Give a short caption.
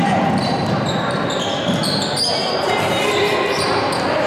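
Basketball being dribbled on a hardwood gym floor during a game, with repeated bounces, short squeaks from sneakers, and voices from players and spectators echoing in the large hall.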